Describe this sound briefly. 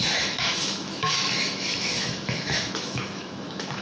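Close-up eating sounds: cutlery clinking and scraping on a ceramic plate of rice, with chewing, heard as irregular sharp clicks over a faint steady background hum.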